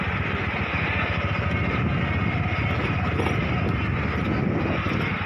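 Motorcycle engine running steadily while riding slowly, with a fast even pulsing low down and a haze of road and wind noise over it.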